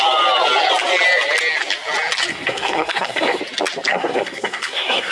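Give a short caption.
Players and spectators shouting and calling out on a football pitch, several voices overlapping.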